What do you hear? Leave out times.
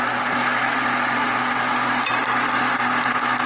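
The melted, charred plastic of a shower radio, fresh from the microwave with its batteries burst, sizzling steadily while still hot.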